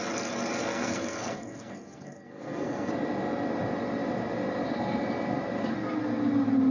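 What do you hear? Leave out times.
A Bridgeport milling machine spindle runs steadily while a large twist drill cuts into a locomotive crosshead.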